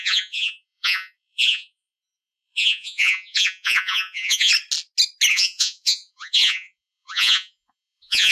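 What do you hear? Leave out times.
Budgerigars chattering, with quick chirps, squawks and warbles in dense bursts, separated by short silent gaps.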